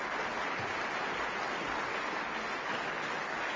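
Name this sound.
audience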